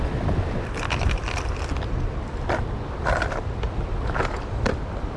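Strong wind buffeting the microphone in a steady low rumble, with scattered clicks and rattles of a fishing lure and tackle case being handled while the lure is changed.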